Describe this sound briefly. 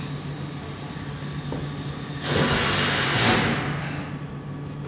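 Steady low hum of an indoor climbing hall.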